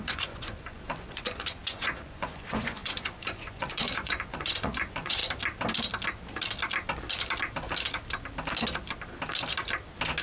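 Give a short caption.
Emerson hydraulic jack being pumped by its handle while it lifts a van: a long run of metallic clicks and clacks with the handle strokes.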